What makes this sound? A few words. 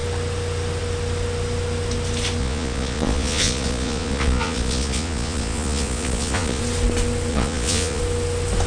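hum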